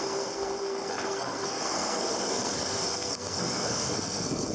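Sea surf surging and foaming against rock walls around a sea kayak: a steady rush of churning white water, with wind on the microphone.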